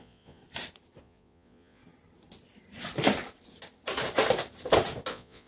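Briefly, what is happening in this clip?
Kittens pouncing on and batting an empty cardboard 12-pack box, scraping and sliding it across a tile floor in irregular bursts of scratching and rustling with short quiet pauses.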